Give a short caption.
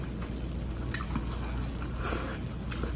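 Close-up eating sounds: wet chewing and slurping of glass noodles, with a few short louder slurps and small clicks of chopsticks against a plate, over a steady low hum.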